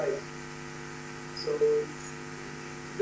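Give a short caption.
Steady electrical mains hum.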